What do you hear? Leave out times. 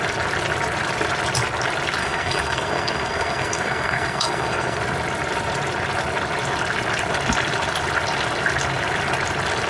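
Pot of pea, potato and carrot stew simmering on an electric hob, a steady bubbling hiss, with a couple of light clicks of a metal spoon against a plate.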